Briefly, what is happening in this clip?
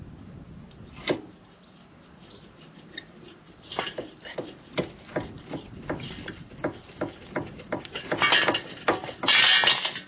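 Pliers clicking and scraping on a stuck ABS sensor and the steel brake backplate of a Ford Fiesta's rear hub as the sensor is wiggled to work it loose. The metallic clinks come irregularly.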